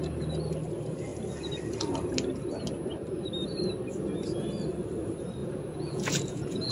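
Small birds chirping with short, high calls scattered through, over a steady low rumble. A few brief sharp clicks stand out, the loudest about six seconds in.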